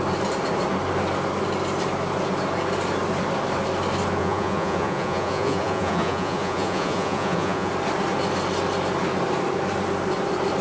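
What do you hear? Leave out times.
Fishing boat's engine running steadily underway, heard from inside the wheelhouse as a low, even drone with a few short light knocks.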